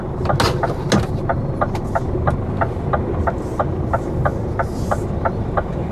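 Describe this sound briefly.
Lorry's diesel engine idling, heard from inside the cab.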